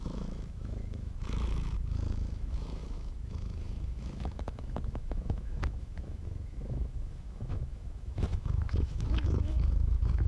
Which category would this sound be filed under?
Sound effects > Animals